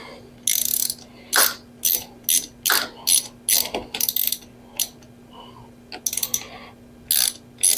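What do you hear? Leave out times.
Ratchet wrench clicking as it tightens a hose clamp on a coolant hose.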